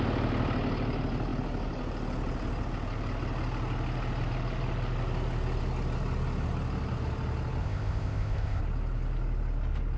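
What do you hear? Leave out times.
Diesel engine of a 2017 International 4300 box truck idling steadily.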